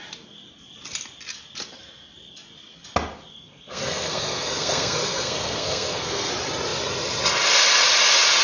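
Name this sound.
hammer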